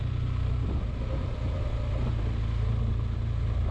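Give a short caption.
BMW adventure motorcycle running at low road speed and easing off, a steady low rumble of engine and wind.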